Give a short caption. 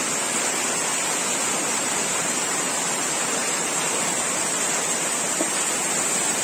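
Floodwater rushing down a street in a fast, churning flow: a steady, loud rush of water.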